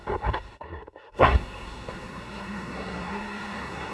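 Small outboard motor on a dinghy running under way, its revs and pitch rising slowly as it accelerates. There are a few short thumps in the first second and a louder burst about one and a half seconds in.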